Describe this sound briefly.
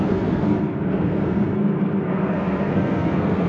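Steady drone of propeller aircraft engines in flight, a continuous hum over a dense rushing noise.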